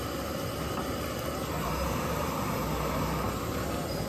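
Steady noise of a stall's gas burner under an omelette frying in a steel pan, with a sharp click about a second in and another near the end.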